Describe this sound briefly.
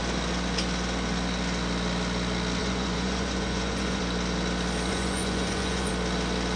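Diesel engine of a TYM 2515 compact tractor running steadily under load while its BH150 backhoe digs out and lifts a root-bound stump.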